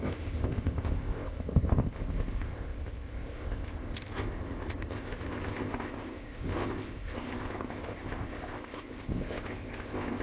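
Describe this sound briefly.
Mountain bike descending a rough dirt trail.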